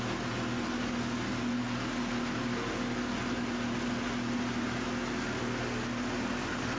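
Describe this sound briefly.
Boat motor running at a steady speed: a constant, unchanging hum with an even rushing noise over it.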